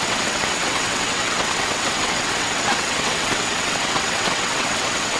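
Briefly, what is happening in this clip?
Steady, even hiss with a thin, constant high-pitched whine and a faint low hum.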